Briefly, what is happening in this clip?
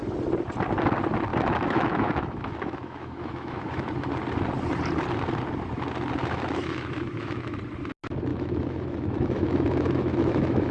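Steady noise of a moving vehicle: engine hum under tyre and wind rush.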